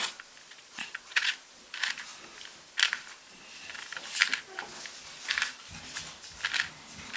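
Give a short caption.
A 4x4 Rubik's Cube being turned by hand: its plastic layers click and clack in quick, irregular runs of short strokes.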